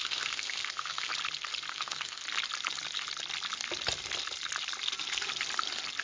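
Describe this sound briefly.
Hot oil sizzling and crackling around battered chicken lollipops deep-frying in a wide aluminium pan.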